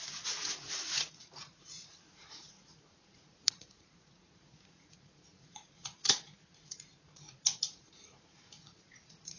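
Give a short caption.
Handling noise from a hand on the camera and flashlight.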